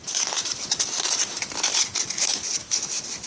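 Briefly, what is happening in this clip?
Pokémon trading cards handled and slid against one another in the hands: a run of quick, irregular dry rustles and flicks.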